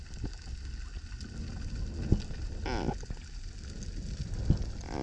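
Underwater ambience on a diver's action camera: a steady low rumble and hiss of water moving past the housing as the freediver swims, with scattered faint clicks and two brief downward-bending whines, about three seconds in and near the end.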